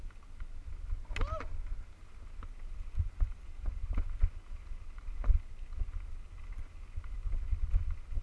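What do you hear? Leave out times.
Hardtail mountain bike rolling fast down a loose gravel dirt road: wind buffeting the microphone as a heavy, uneven rumble, with the tyres and frame rattling over small stones.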